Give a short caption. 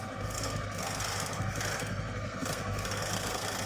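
Excavator diesel engine idling steadily.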